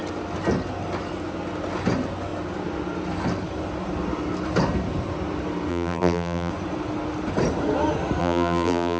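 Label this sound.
construction machinery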